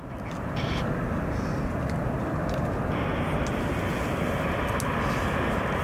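Jet engines of a heavy cargo airliner running at high power, a steady deep roar-like noise that gains a brighter, hissier edge a little past two and a half seconds in.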